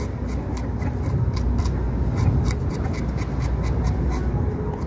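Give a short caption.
A knife scraping the scales off a jack fish in quick, irregular strokes, each a short rasp, over a steady low rumble.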